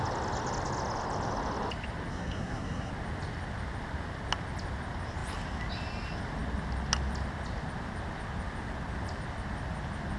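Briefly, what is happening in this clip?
Steady outdoor background noise, an even hiss, with a few faint clicks.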